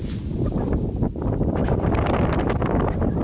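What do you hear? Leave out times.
Wind buffeting the microphone.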